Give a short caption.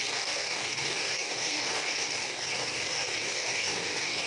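Biscuit-and-chips depackaging machine running: a steady mechanical whir and rush that pulses slightly and unevenly.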